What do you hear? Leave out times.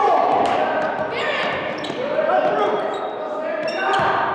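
Basketball dribbled and bouncing on a hardwood gym floor, mixed with shouted voices from players, coaches and spectators, all echoing in the gymnasium.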